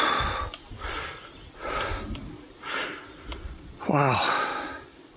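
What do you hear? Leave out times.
A cyclist breathing hard while pedalling.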